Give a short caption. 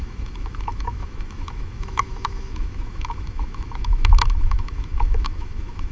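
Trail camera's own night recording.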